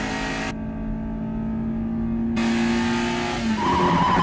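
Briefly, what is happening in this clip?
A racing car's engine held at high revs.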